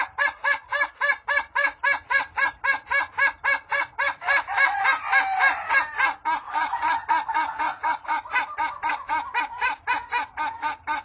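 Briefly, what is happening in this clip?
Rooster giving a long 'laughing' crow, the drawn-out call of the Indonesian ayam ketawa (laughing chicken) type.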